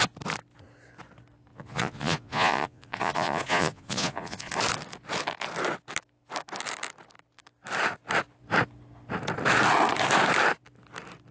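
Irregular scraping and rubbing as a handheld phone is moved about on the floor under a couch, the microphone brushing against the couch fabric, in uneven bursts with the longest and loudest a little after nine seconds in.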